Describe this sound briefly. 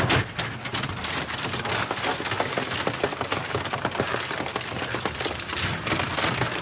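Industrial shear shredder with toothed rotary blades running with a steady motor hum, tearing and crushing the metal and plastic cabinets of scrap refrigerators and freezers with constant cracking.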